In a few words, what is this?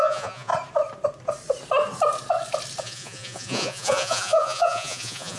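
faucet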